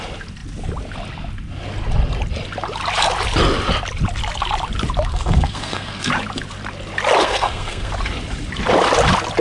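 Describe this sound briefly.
Shallow muddy water splashing and sloshing in irregular bursts as a person wades and moves through it.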